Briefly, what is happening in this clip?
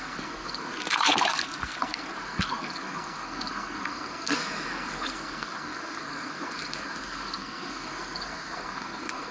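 A hooked trout splashing at the surface as it is played to hand.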